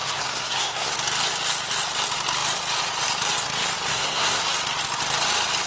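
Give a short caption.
A Briggs & Stratton 4.5 hp vertical-shaft engine on a converted lawn edger runs steadily under load, driving a 10-inch carbide-tipped saw blade that grinds continuously into a mulberry stump.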